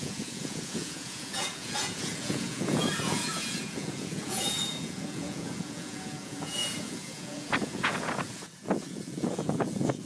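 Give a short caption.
Heritage railway passenger carriage running along the track, heard from on board.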